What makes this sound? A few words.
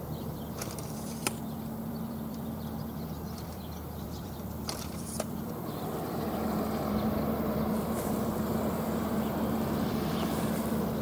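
vehicle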